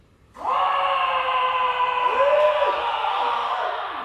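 Kendo kiai: long, drawn-out shouts from more than one kendoka, overlapping, starting suddenly about half a second in and held loudly.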